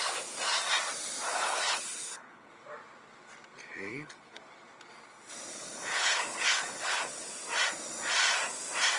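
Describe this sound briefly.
Airbrush with a paint cup spraying paint.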